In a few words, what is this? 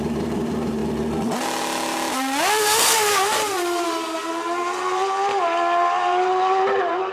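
motorcycle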